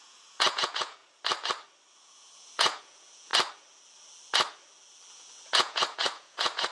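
Airsoft guns firing: about twenty sharp cracks, some single shots and some quick runs of two to six, starting about half a second in and coming through to the end.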